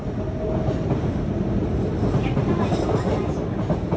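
Yokohama Municipal Subway Blue Line train running, heard at the gangway between two cars: a loud, steady rumble with frequent small knocks.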